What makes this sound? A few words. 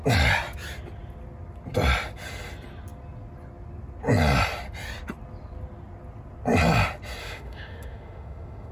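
human breathing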